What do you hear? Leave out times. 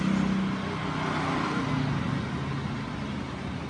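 A motor vehicle passing by on the street.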